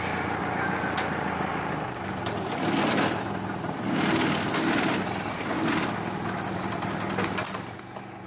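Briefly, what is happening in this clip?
Forklift engine running steadily.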